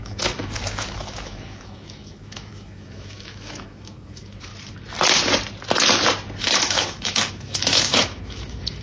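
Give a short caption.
Crinkling and crackling of handled material in three clusters of sharp crackles.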